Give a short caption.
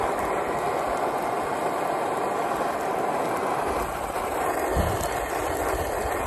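Seafood and green-onion pancake sizzling steadily in a frying pan on a camp gas burner.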